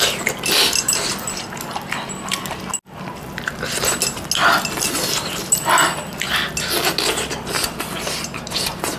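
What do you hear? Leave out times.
Close-up eating sounds: a man chewing bone-in mutton and sucking the meat and curry off the bones, in irregular, uneven bites and sucks.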